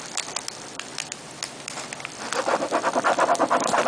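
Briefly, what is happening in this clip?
A coin scraping the coating off a scratch-off lottery ticket.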